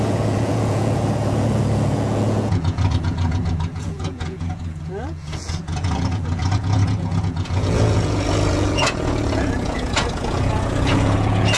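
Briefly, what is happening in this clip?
Steady drone of a light aircraft's piston engine heard from inside the cabin.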